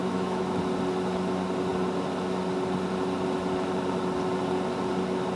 Soundscapes > Indoors
A recording of a fan heater under a desk in an office.
Air-conditioner, Appliance, compressor, Fan, Heater, Office